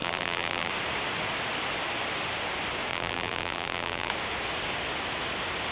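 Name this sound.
wind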